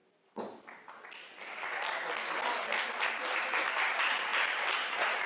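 Audience applauding: clapping starts about a second in and swells into full, steady applause.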